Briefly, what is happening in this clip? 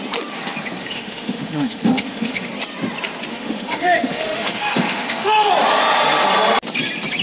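Badminton rally on an indoor court: repeated sharp racket hits on the shuttlecock and squealing shoe squeaks on the court floor, over crowd noise and shouts.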